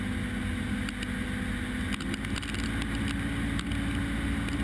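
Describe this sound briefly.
Cessna 172's piston engine and propeller running steadily in flight, heard inside the cabin as a loud drone with rushing air.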